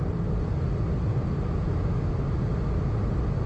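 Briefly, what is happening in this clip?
Steady cabin noise of an Airbus A320 airliner in flight: a constant deep rumble of engines and airflow with a faint steady hum above it.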